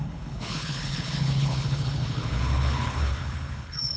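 A motor vehicle's engine passing nearby: a steady low hum swells to its loudest about three seconds in, then fades near the end.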